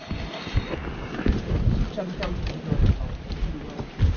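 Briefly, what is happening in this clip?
Footsteps on a dirt and loose-slate trail.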